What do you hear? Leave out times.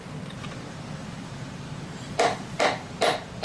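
Wooden hammer handle tapping the top of a piston to drive it and its rings down into a cylinder bore of an engine short block.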